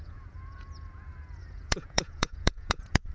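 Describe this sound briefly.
Steel chisel chipping into chalky white rock around an embedded stone.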